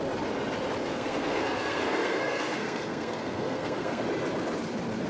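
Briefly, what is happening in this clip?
Freight train cars rolling past on the rails: a steady loud rumble and clatter of wheels on track.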